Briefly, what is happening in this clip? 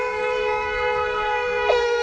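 Horns honking back and forth.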